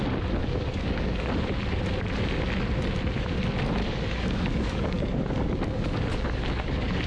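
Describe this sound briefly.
Steady low wind rumble buffeting the microphone of a camera on a mountain bike racing at speed, with scattered light clicks and rattles.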